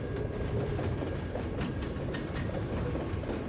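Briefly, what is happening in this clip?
Double-stack intermodal freight train rolling steadily past on well cars: a continuous rumble of steel wheels on rail, with a run of clicks as the wheels pass over the rail joints.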